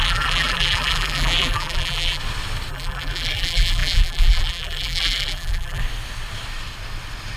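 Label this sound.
snowboard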